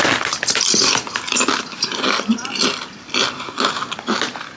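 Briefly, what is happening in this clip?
A person crunching and chewing Doritos tortilla chips: runs of small crisp crunches.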